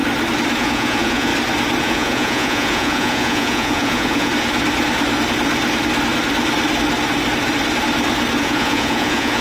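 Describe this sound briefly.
Film projector running: a steady mechanical whir and hum that does not change.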